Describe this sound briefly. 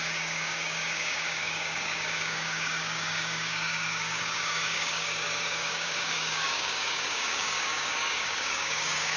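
Handheld angle grinder running steadily while its disc grinds and shapes wood, a constant motor hum under a coarse abrasive hiss.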